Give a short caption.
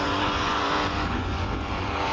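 Paramotor engine and propeller of a powered paraglider in flight, a steady drone.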